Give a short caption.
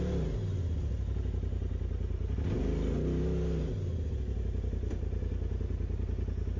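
Polaris RZR Turbo S's turbocharged twin-cylinder engine running as it drives along a dirt trail, heard from the cockpit.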